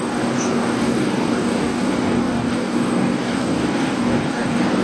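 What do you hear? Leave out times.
Steady drone of steel-plant machinery with a constant low hum, and scattered metallic clinks and knocks as the ladle slide gate mechanism is worked on by hand.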